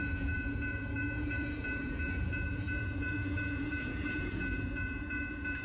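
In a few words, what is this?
crossing bell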